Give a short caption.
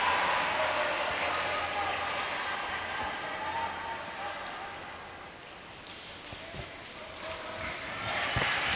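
Large sports hall ambience with a steady murmur of background voices.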